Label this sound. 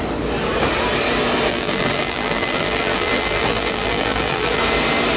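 blower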